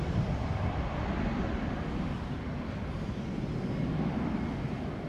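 Jet airliner passing at the airport, its engines a steady rushing noise heavy in the low end that slowly fades.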